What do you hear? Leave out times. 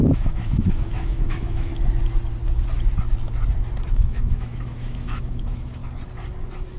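A dog panting during rough play with a person.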